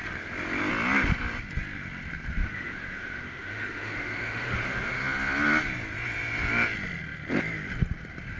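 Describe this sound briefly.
2009 Kawasaki KX250F's four-stroke single-cylinder engine under hard riding, its pitch repeatedly rising and falling as the throttle is worked. Sharp knocks from bumps and landings come through several times.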